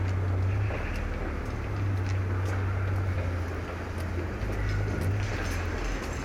Dieffenbachstraße, Berlin, Deutschland - Soundwalk Dieffenbachstrasse
Soundwalk: Along Dieffenbachstrasse
Friday afternoon, sunny (0° - 3° degree)
Entlang der Dieffenbachstrasse
Freitag Nachmittag, sonnig (0° - 3° Grad)
Recorder / Aufnahmegerät: Zoom H2n
Mikrophones: Soundman OKM II Klassik solo